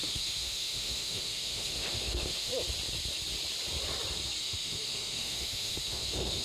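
Steady high-pitched drone of tropical forest insects, with a few faint knocks and shuffles as heavy sawn red meranti beams are shifted by hand.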